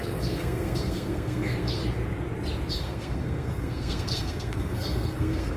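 A small wild songbird chirping, short high notes repeated about twice a second, over a steady low background rumble.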